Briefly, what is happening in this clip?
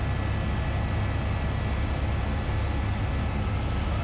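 Tour helicopter in flight, heard from inside the cabin: a loud, steady drone of rotor and engine, with a strong low rumble and a few faint steady whining tones above it.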